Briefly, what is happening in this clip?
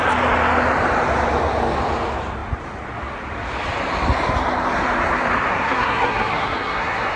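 Cars passing on a nearby road.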